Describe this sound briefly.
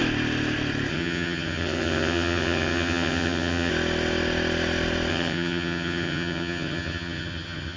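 All-terrain vehicle engine running under throttle as it is ridden over a rough dirt trail, its pitch climbing and dropping back again several times, with a few brief louder knocks and rattles.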